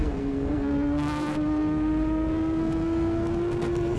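Kawasaki Z1000 inline-four engine pulling hard at high speed, its pitch climbing steadily, then dropping sharply at an upshift just before the end. There is a short hiss about a second in.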